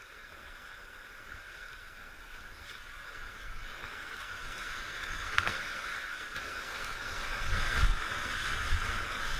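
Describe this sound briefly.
Rushing whitewater heard close up from the deck of a kayak, with low rumbling surges on the microphone and a couple of sharp clicks.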